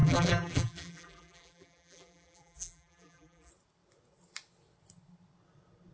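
Scissors snipping through double-sided foam tape: one loud cut about a second long right at the start, then a couple of faint clicks.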